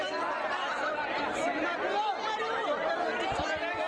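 Several men talking at once: one voice speaking into microphones over the chatter of a crowd pressed around him.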